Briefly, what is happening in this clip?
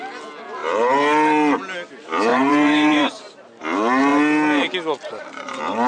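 A cow mooing over and over.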